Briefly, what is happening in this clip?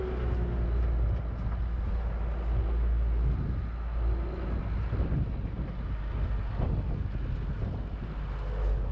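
Case IH 1455 tractor running steadily while pulling a trailed sprayer loaded with liquid fertiliser across a field, heard close to the sprayer's wheel as a deep continuous rumble with occasional knocks and rattles from the rig.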